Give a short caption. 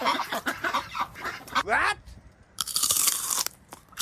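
Mallard hens and a white domestic duck dabbling and pecking through dry fallen leaves: continuous crackling and rustling of leaves.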